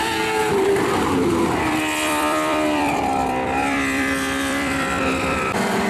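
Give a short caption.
Engines of several winged dirt-track sprint cars running at racing speed, a steady mix of high engine notes.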